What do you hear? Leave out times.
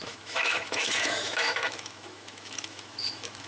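Clicks and small metallic rattles from handling a camera safety lanyard's metal ring and plastic clip.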